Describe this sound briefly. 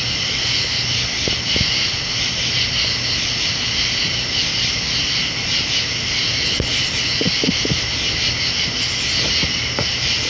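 Steady night-time insect chorus, a dense high-pitched trilling.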